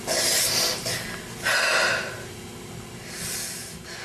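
A young woman crying: sniffles and shaky sobbing breaths, about four of them, the strongest at the start and about one and a half seconds in, then fading away.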